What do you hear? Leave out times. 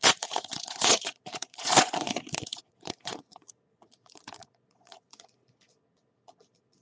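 Foil wrappers of 2018 Panini Select football card packs crinkling and tearing open by hand.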